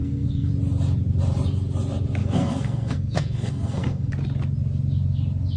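A small kitten's claws scratching and scraping on cardboard as it scrambles out through a hole in a box, with a few sharp clicks in the middle. A steady low hum runs underneath.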